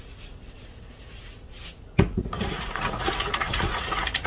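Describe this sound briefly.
Raw broccoli florets and carrot pieces tossed and rubbed by hand in a plastic bowl, a continuous rustling clatter.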